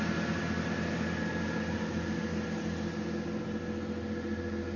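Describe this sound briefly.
Great Western Railway Class 165 Turbo diesel multiple unit drawing away from the platform, its underfloor diesel engines running with a low, pulsing drone.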